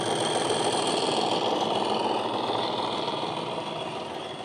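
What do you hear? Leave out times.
Model Class 37 diesel's factory-fitted DCC sound decoder playing its English Electric engine sound through the model's small speaker as the locomotive runs.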